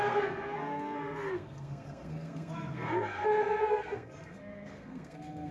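Young Simmental heifers mooing: two loud, high calls, the first at the start lasting about a second and a half and a louder one about three seconds in, with fainter calls between.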